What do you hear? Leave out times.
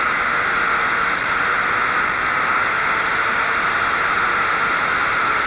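Onboard a Wolf GB08 Honda sports prototype at speed: a loud, steady rush of wind over the microphone, with the car's engine heard faintly underneath.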